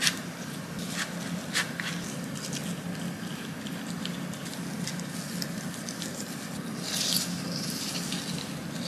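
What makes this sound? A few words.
pastry brush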